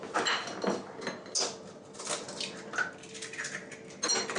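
Eggs being cracked with a table knife over a plastic mixing bowl: a few sharp taps and clicks of the blade on the shells, the loudest about one and a half seconds in and again near the end.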